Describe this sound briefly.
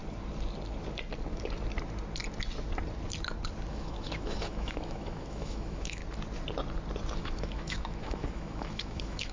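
Close-miked biting and chewing of fried fish and a steamed bun, with irregular sharp crunches all through.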